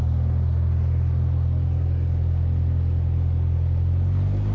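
Single-engine light aircraft's piston engine and propeller running steadily at low power while taxiing, heard inside the cabin as a deep, even drone; its note shifts slightly near the end.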